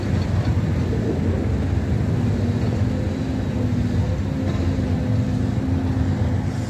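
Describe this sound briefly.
Heavy construction machinery, the diesel engines of the cranes lifting a steel coaster track section, running with a steady low rumble.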